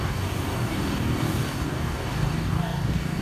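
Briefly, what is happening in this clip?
Steady city street traffic, mostly motorbikes running past, with voices talking in the background.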